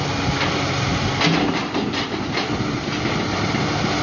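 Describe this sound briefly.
Komatsu PC300LC-6 excavator's six-cylinder turbo diesel engine running steadily while the hydraulics draw the arm in and lower the bucket.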